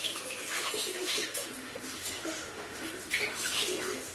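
Water running from a tap and splashing into a basin in irregular splashes, with a faint low hum starting about one and a half seconds in.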